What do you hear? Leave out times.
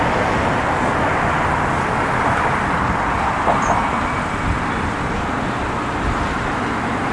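Road traffic passing on the overpass: a steady rush of tyres and engines that swells several times as individual vehicles go by.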